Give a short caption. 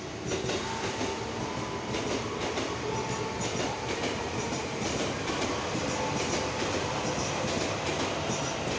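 JR 205-series electric commuter train moving out along the platform and gathering speed.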